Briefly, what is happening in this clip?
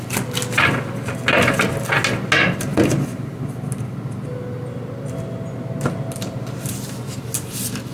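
A deck of tarot cards shuffled by hand: a few loud swishes of cards sliding against each other.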